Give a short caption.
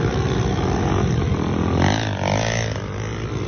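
Several pit bikes racing past on a dirt track, their small engines revving up and down over one another.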